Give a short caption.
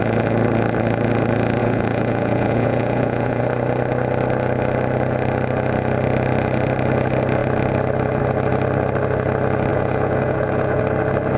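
Motorcycle engine running at road speed, heard from on the bike with a steady rush of wind noise.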